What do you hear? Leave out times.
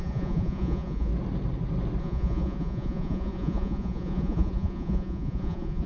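Inside the cockpit of a Diamond DA20 light aircraft landing.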